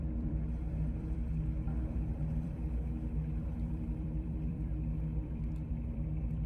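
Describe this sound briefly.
A ship's engine running steadily at a constant speed: a low hum with several steady tones and no changes.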